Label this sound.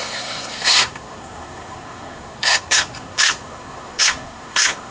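cordless drill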